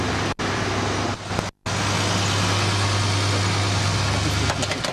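Steady hum of a fuel dispenser's pump running while diesel is pumped into a car, broken by a few brief dropouts in the audio. The hum fades out a little after four seconds in, followed by a few light clicks.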